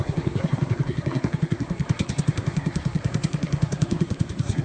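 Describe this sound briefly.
Small engine on a narrow wooden river boat running with a rapid, even pulse, pushing the boat away under power.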